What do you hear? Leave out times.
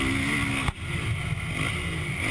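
Dirt bike engine running under throttle, its note rising and dipping as the bike rides up a sand dune. Heavy wind rumble on the bike-mounted camera's microphone.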